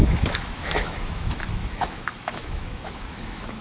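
Footsteps of a person walking at an even pace on outdoor ground, about two steps a second.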